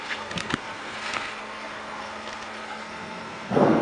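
Wind noise on the camera microphone over a steady low hum. A couple of sharp clicks come about two-thirds of a second in, and a louder gust of wind noise comes near the end.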